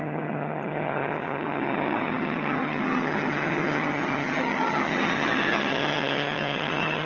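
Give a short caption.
Jet engine noise from the four turbofans of the Boeing 747 Shuttle Carrier Aircraft, with a space shuttle riding on its back, passing low overhead.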